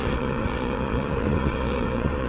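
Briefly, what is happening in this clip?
Truck-mounted crane's diesel engine running steadily with a low hum as it lowers a heavy steel culvert on its cables.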